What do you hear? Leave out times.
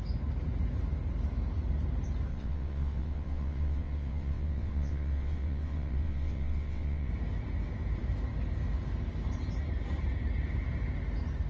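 Car carrier ship's engines running with a deep, steady rumble while it casts off from its berth.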